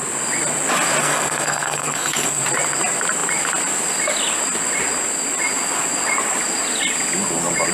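Tropical rainforest insects droning steadily at a high pitch, with scattered short chirps and rapid ticking calls. Two sharp clicks come about two seconds in and again near the end.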